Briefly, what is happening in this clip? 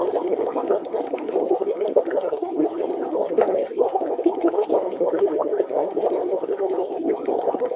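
Aquarium air bubbles rising through water, a steady continuous bubbling made of many tiny rapid pops and gurgles.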